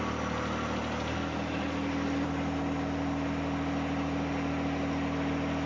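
Compact tractor's diesel engine running steadily while the three-point hitch raises and lowers a PTO-driven implement; the engine note shifts slightly about a second in.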